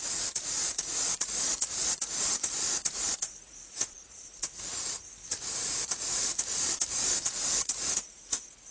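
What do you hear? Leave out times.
Grasshopper clicking.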